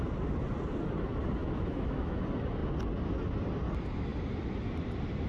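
Niagara Falls' falling water: a steady, unbroken deep rushing rumble.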